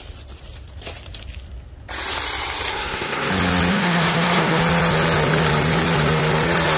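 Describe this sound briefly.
Prodcyc 36 V cordless mini chainsaw: clicks and rustling of branches as it is worked into the shrub.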